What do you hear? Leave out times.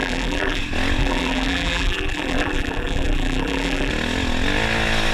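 Honda CRF250F's single-cylinder four-stroke engine under riding load, revving up and falling back again and again, with occasional knocks.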